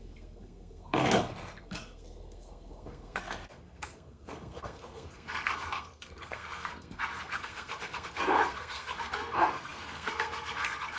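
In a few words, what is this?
fork scraping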